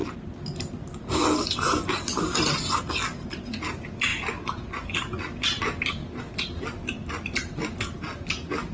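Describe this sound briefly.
Close-up eating sounds of a person eating udon noodles: steady wet chewing with many small mouth clicks, broken by several slurps of noodles and broth.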